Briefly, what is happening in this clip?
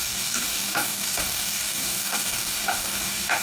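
Diced tomatoes, green peppers and onions sizzling in oil in a frying pan.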